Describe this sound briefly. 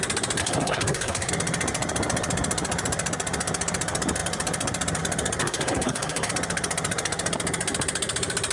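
A wooden fishing boat's engine running steadily at speed, over the rush of water along the hull.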